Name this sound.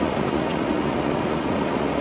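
bow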